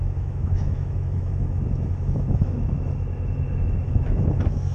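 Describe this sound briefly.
Heavy diesel truck engine running steadily, with wind buffeting the microphone.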